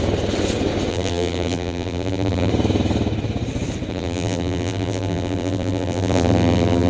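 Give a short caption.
Quad (ATV) engine running as it rides a rough forest trail.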